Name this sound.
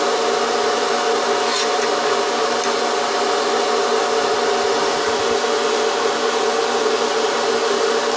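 TIG welder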